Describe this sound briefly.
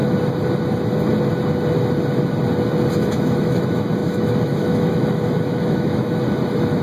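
Cabin noise of a Boeing 737-800 on final approach, heard from a window seat over the wing: a steady rush of air and engine noise with a steady whine from its CFM56 turbofans.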